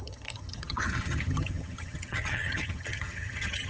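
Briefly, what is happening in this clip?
Seawater sloshing and splashing around a diver at the surface, with uneven low rumbling buffets on the camera and scattered clicks.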